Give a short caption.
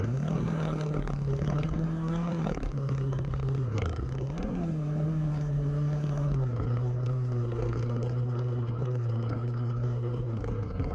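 Off-road vehicle engine running under load on a rocky climb, its revs rising and falling over and over as the throttle is worked.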